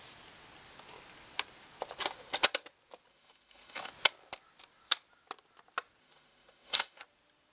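A Polaroid 195 Land Camera being handled: a run of a dozen or more sharp, irregular clicks and clacks from its metal latches and front standard as the bellows and lens board are moved.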